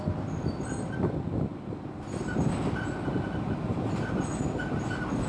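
Mercedes-Benz Citaro C2 city bus standing at a stop with its engine idling, a steady low rumble, with short high-pitched chirps now and then over it.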